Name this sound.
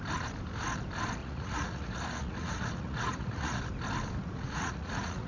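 servo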